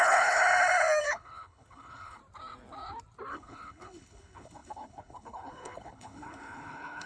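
A rooster crowing: the end of a long held note that drops off about a second in. After it, quieter clucking and calls from a flock of chickens.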